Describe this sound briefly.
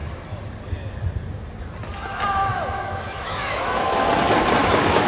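Badminton rally: sharp racket strikes on the shuttlecock and shoes squeaking on the court floor.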